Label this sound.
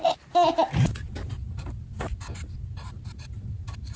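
marker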